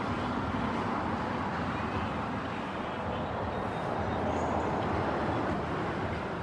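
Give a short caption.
Steady background noise with a low rumble underneath and no distinct events.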